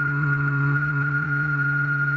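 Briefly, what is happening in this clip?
Skywalker model plane's electric pusher motor and propeller, heard from the onboard camera, running at a steady cruise with a constant hum and whine.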